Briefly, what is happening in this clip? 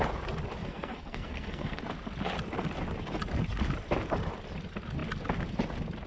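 Mountain bike descending rough dirt singletrack at speed: tyres rumbling over dirt and roots, with frequent knocks and rattles from the frame, chain and suspension over bumps.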